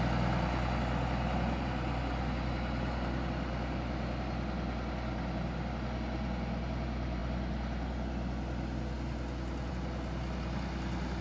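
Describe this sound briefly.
John Deere 4630 tractor's turbocharged six-cylinder diesel running steadily at low speed as the tractor drives around, growing louder as it comes close and easing off a little as it pulls away.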